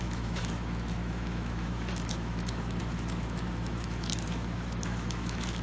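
Plastic courier mailer bag crinkling and rustling in scattered short crackles as it is handled to be opened, over a steady low hum.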